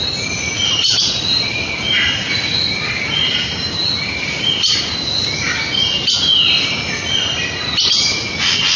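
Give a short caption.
Birds chirping and calling over and over in short high notes and glides.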